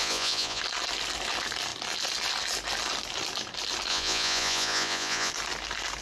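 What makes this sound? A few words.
plastic wrapping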